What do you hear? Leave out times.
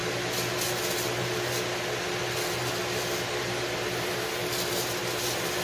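Electric fan running steadily with a low hum. Now and then the faint scrape of a straight razor through shaving lather can be heard over it.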